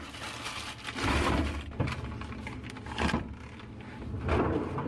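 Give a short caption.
Groceries being put away in a refrigerator: plastic produce bags rustling, bottles and packages knocking onto the shelves and door bins.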